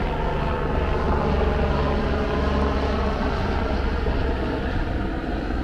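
Helicopter flying over, a steady engine and rotor noise that swells a little in the first half.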